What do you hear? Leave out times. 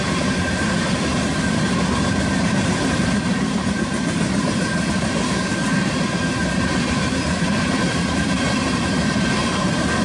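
Freight train cars rolling past: a steady, unbroken noise of steel wheels running on the rails.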